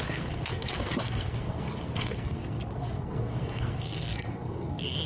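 Water sloshing around a float tube over a steady low rumble, with clicks and rustles from handling a landing net that holds a just-caught trout. Two short hissing bursts come near the end.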